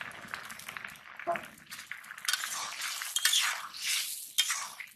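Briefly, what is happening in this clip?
A metal spatula stirs and scrapes a curry in a metal kadai in a run of short swishing strokes.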